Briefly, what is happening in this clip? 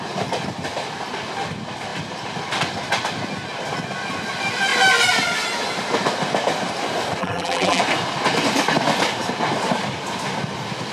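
Passenger train running on the rails, its wheels clicking over the rail joints.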